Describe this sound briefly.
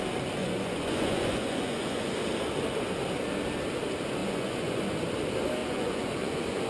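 Steady rushing of a rocky river's rapids, an even hiss of flowing water with no break.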